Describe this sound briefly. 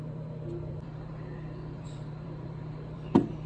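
Steady low hum.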